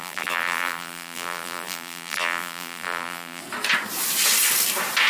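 Distilled rubbing alcohol burning in an aluminium foil pan, its flames flaring in several short rushing gusts a second or two apart.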